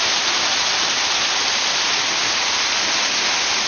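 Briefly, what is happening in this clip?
Waterfall: falling water rushing steadily and evenly, with a bright hiss from the spray.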